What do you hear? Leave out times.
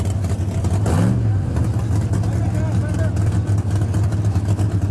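Drag race car engines running loud and steady at low revs.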